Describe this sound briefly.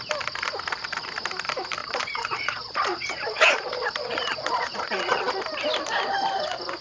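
A flock of chickens clucking and calling as they feed, with many quick taps of beaks pecking at a plastic feed trough.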